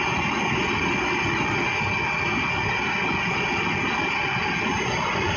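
Helicopter in flight heard from inside the cabin: a loud, steady engine and rotor noise with a thin high whine held throughout.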